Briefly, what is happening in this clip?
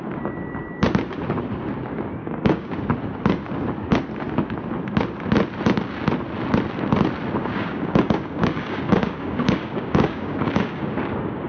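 Massed fireworks going off all around.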